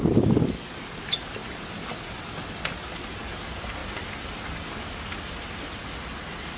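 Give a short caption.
A door latch clicks and a door is pushed open onto steady rain falling on the yard and pavement.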